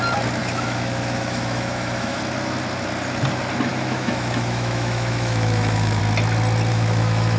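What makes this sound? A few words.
excavator engine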